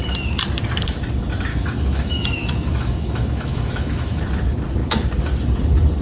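Scattered clicks and taps of the generator's plastic air box and its bolt being handled and fitted by hand, with one sharper click about five seconds in. Two short high chirps early on sit over a steady low hum.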